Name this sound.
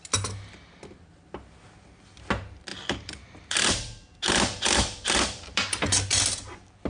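impact wrench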